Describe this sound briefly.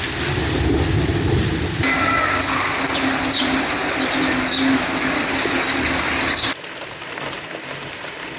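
Steady rain falling, an even patter of drops.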